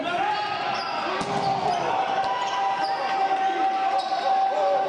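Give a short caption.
A volleyball rally in a gym: several sharp smacks of the ball being served, passed and hit, with shouting voices echoing through the hall.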